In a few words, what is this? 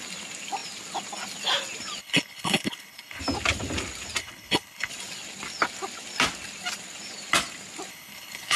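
digging tool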